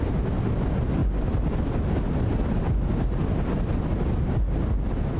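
Deep white noise: a loud, steady, even hiss with most of its weight in the bass, like a low rushing wind, with no distinct events.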